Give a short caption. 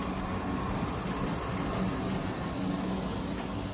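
Train running by on the rails: the steady drone of a diesel locomotive's engine over the rolling noise of the wheels.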